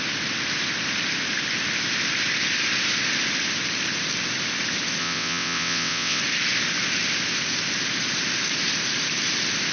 Japan, Nagasaki, KitamatsuuraOjika, Nozakigō, 野崎港 - Nozaki Island Emergency Warning System Test
Nozaki Island is now uninhabited but the loudspeaker emergency warning system is maintained for visitors.
17 April 2019